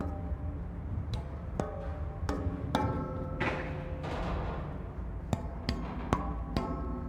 Hausleitnerweg, Linz, Austria - Playing the tuneful metal bridge
Somewhat unexpected - a short metal bridge over the brutalist concrete car park entrance is quite tuneful when slapped with the palm of my hand. The autobahn roar accompanies.